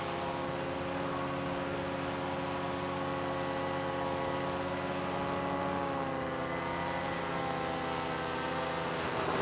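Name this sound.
paramotor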